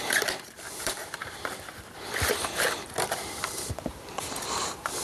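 A white plastic fly-line spool and its packaging being handled on a table: irregular sharp clicks and taps with light rustling between them.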